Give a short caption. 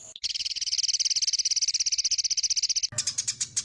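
An edited medley of songbird calls and songs, cut together in quick succession.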